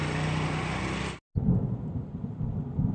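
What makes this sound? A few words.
thunder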